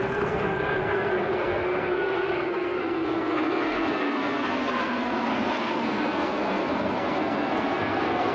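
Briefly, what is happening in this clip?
Jet engine noise from a formation of four JASDF F-15 twin-engine fighters flying past.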